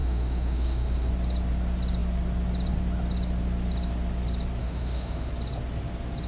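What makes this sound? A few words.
cricket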